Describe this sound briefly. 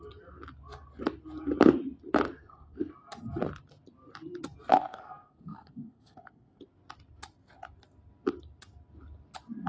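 Dry slate pencils being bitten and chewed close to the microphone.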